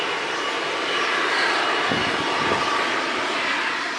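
Loud, steady hiss of cryogenic venting from the Starship launch pad and tower vents, heard during pre-chill of the propellant lines.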